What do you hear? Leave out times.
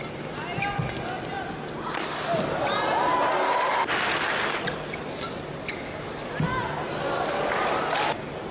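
Badminton rallies: repeated sharp cracks of rackets hitting the shuttlecock, with squeaks of players' shoes on the court floor between strokes.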